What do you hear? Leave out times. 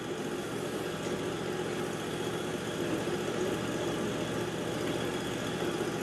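Wood-Mizer portable band sawmill's engine running steadily.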